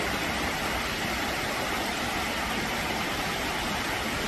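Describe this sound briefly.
Mountain stream running over boulders in small cascades: a steady rush of water.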